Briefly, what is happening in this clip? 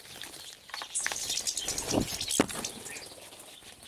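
Small finches, European goldfinches and serins, bathing in a shallow water trough: continual splashing and wing-fluttering in the water, with a few high chirps.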